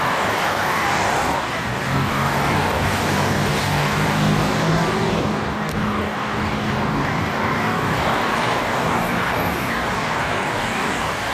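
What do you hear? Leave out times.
Steady road traffic on a busy city street: cars and motorbikes running past.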